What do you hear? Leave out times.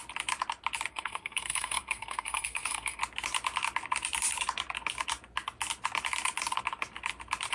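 Fast, continuous typing on a DrunkDeer G75 magnetic-switch mechanical keyboard.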